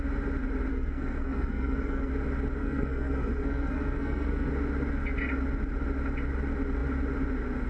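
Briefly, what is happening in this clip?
Jeep Wrangler engine running at low trail speed, heard close up from the bumper, its note dipping and rising a little with the throttle.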